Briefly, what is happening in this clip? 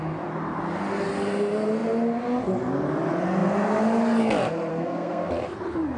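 Sports cars and supercars accelerating past one after another, their engines revving up and dropping back in pitch at each gear change.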